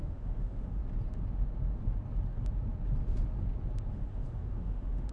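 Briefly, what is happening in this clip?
Cabin noise of a car driving at road speed: a steady low rumble from the engine and from tyres on cracked pavement, with scattered light ticks.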